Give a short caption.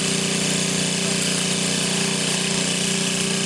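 Steady mechanical drone with hiss that does not change throughout.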